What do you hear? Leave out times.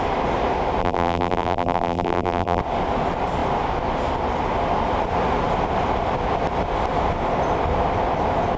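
Interior noise of a MARTA subway train car running, a steady rumble and rush growing gradually louder as the train gathers speed after leaving the station.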